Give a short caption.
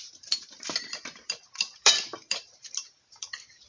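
Metal spoons clinking and scraping against plates and a bowl as food is eaten and served.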